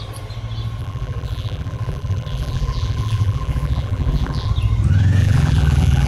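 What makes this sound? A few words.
vehicle engine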